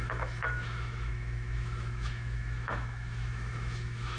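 A brush stirring lithographic etch in a small glass jar, clicking against the glass: three quick clicks near the start and one about three seconds in. A steady low hum runs underneath.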